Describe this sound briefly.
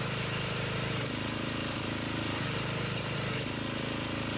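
Pressure washer running steadily while it feeds an MTM foam cannon that sprays soap foam.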